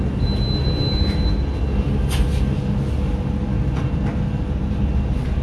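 Steady low hum inside a stainless-steel lift car, with a high beep lasting about a second near the start. A few sharp clicks follow, two of them about three and a half seconds in as the basement floor button is pressed.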